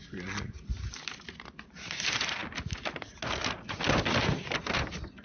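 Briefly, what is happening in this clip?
Paper rustling and crinkling in irregular bursts as printed sheets are handled and turned over, with short crisp crackles.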